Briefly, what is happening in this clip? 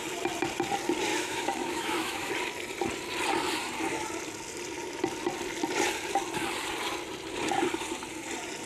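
Mutton frying in masala in a clay handi over a wood fire, sizzling steadily while a spatula stirs it, clinking and scraping against the pot in short bursts.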